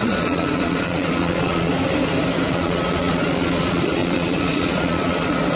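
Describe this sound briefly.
Handheld electric belt sander running steadily as it sands along a wooden box beam, a constant motor whine over the rasp of the belt.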